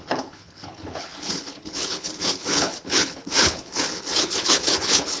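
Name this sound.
scrub brush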